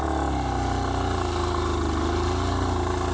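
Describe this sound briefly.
Yamaha trail motorcycle's engine running while riding a dirt track.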